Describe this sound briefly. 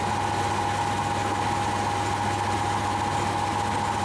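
Air-conditioning test rig running steadily, a constant mid-pitched whine over a low hum. Its compressor is drawing the refrigerant back out of the sight glass through the low-pressure side.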